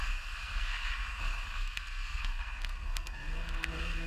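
Wind buffeting a microphone mounted on the outside of a moving car, a heavy rumble with road and tyre hiss. Near the end the car's engine note rises as it revs up.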